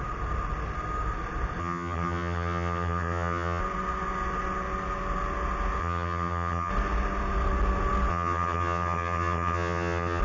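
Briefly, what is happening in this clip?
Snowmobile engine running steadily along a trail.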